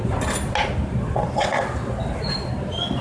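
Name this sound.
handling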